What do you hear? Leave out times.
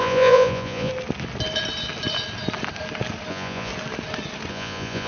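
Bicycle tyres rolling over a gravel dirt track, with the bike rattling and ticking over loose stones.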